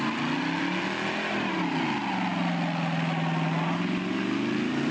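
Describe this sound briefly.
Dodge Charger's engine revving hard through a burnout, the rear tyres spinning and squealing against the pavement, the revs rising, dipping and rising again.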